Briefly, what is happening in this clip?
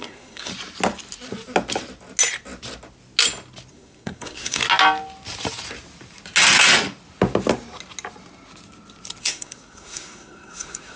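Shimano Calcutta Conquest 400 baitcasting reel being handled and assembled.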